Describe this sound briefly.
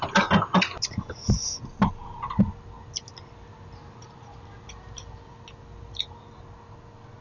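Close-miked eating sounds.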